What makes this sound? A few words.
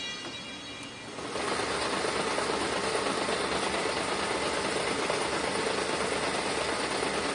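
braiding machine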